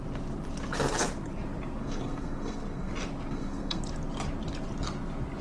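A person biting into and chewing a soft pickle, with one louder bite about half a second in and a few small mouth clicks during the chewing.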